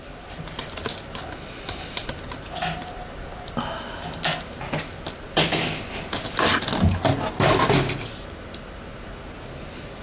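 Irregular small clicks and taps. They grow busier in the second half, with brief bursts of rustling and one sharp knock about three-quarters of the way through.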